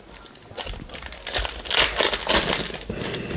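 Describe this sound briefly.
Foil wrappers of Panini Prizm baseball card packs crinkling and tearing as the packs are ripped open.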